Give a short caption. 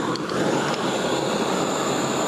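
Gas torch burning with a steady roar as its flame preheats a cast iron exhaust manifold for welding.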